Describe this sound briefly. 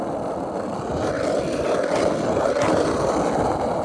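Skateboard wheels rolling on rough, cracked asphalt down a hill: a loud, continuous rolling rumble, with a few knocks as the wheels cross cracks.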